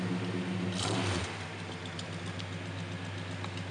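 1969 Cadillac Calais's 472 cubic-inch (7.7-litre) V8 idling cold through a dual Magnaflow exhaust, smoking heavily. It runs louder with a brief surge about a second in, then settles to a steady idle.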